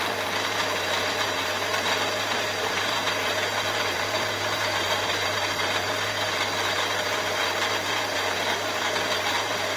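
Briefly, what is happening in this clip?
Milling machine running.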